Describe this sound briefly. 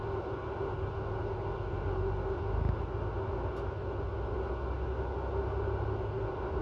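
Regional train running steadily along the line, heard from inside its rear driver's cab: a constant low rumble with a steady hum over it.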